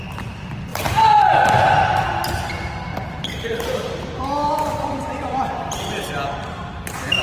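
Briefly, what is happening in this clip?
Badminton rally.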